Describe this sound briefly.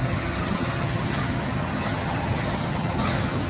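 Union Pacific 844, a 4-8-4 steam locomotive, heard from a distance as a steady rumble while it approaches under steam.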